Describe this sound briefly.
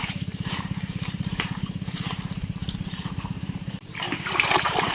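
Bare feet crunching and rustling through dry, dead water hyacinth leaves, with scattered sharp crackles.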